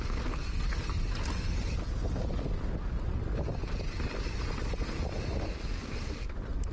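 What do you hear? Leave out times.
Downhill mountain bike running fast down a dirt trail: wind rushing over the microphone and tyres rolling over the ground, with the chain and frame clattering over rough patches.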